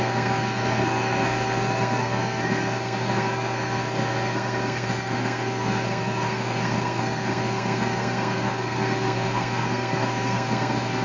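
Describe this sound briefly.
Steady low machine hum with a few held tones.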